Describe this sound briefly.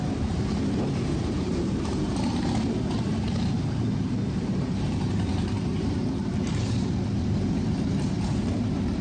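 Many motorcycles riding slowly past on a city street in a group, with cars among them: a steady, loud mix of engines running, with repeated revving.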